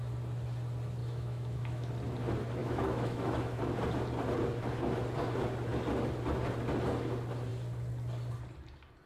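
Washing machine running a wash: a steady low motor hum, with laundry and water sloshing and knocking irregularly in the turning drum, busiest in the middle. The motor and drum stop about eight and a half seconds in.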